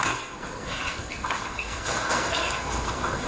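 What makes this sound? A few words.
chicks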